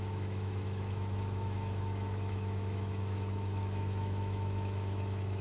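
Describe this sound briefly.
A steady, low mechanical hum, like an idling engine or machine running, with a fainter higher tone over it and no change throughout.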